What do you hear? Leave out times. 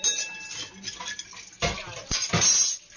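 A steel spoon stirring and striking roasted peanuts in a stainless steel bowl.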